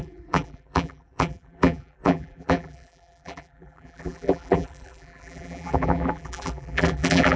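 Hammer driving a nail into wooden ceiling boards: about seven even, sharp strikes, a little over two a second, that stop about two and a half seconds in. After a short pause come a few lighter knocks, then a stretch of rough scraping and clatter near the end.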